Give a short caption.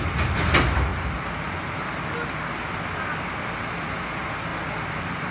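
Stationary Enshu Railway electric train heard from the cab.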